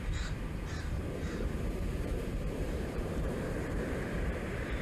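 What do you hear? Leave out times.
Churning white water of a cruise ship's wake and bow wash rushing alongside, with wind buffeting the microphone.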